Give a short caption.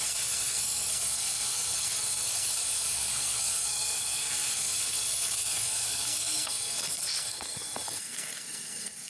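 Water from a garden hose splashing and running over a package air conditioner's finned coil as cleaner is rinsed off.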